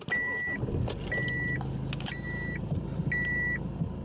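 A Honda Accord's 2.2-litre diesel engine starts a fraction of a second in and settles into a steady idle. Over it, a short high warning chime beeps four times, once a second.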